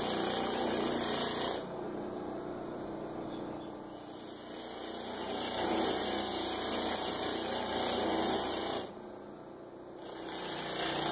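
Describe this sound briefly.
Homemade drum sander: an electric motor spinning a sanding drum on its shaft, with a wooden workpiece pressed against it, giving a steady grinding hiss. The sound drops away in three brief lulls as the contact eases.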